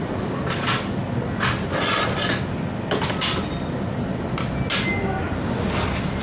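Small hard parts being handled and set down: irregular light clicks and clatter, the sharpest click about four and a half seconds in.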